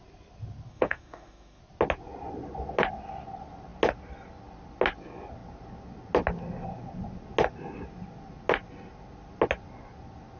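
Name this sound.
tapping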